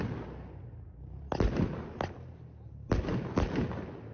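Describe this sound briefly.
A 200-gram consumer firework cake firing its shots: about thirty sharp bangs, each with a fading echo, coming at uneven intervals and sometimes in quick pairs or runs.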